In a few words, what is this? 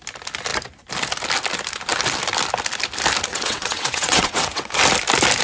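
food packaging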